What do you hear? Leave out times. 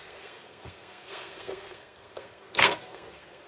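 Handling noise: rustling with a few sharp knocks and clicks.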